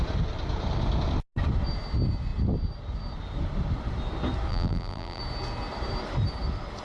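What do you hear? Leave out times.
Road traffic on a bridge, with wind buffeting the microphone as a heavy low rumble.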